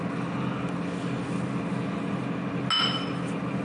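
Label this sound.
spoon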